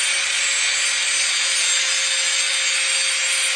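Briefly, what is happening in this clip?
Handheld angle grinder sharpening the chipped edge of a steel lawn mower blade: a steady motor whine under a harsh grinding hiss.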